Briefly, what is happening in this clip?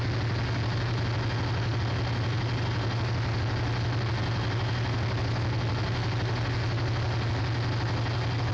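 EMD F40 diesel locomotive running steadily while standing at the platform, with a deep steady hum.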